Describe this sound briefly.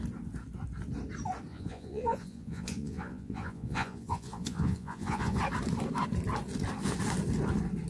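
Two dogs playing.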